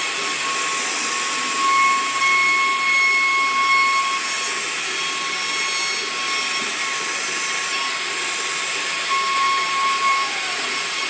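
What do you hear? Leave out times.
CNC router spindle running at high speed, its carving bit cutting relief patterns into a wooden panel: a steady high-pitched whine over a hiss. The whine swells and fades at intervals as the bit works through the cut.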